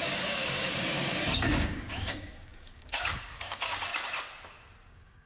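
Cordless drill boring through a metal tow-truck bed stabilizer, running steadily, then a knock about a second in and a few shorter bursts of drilling before it stops.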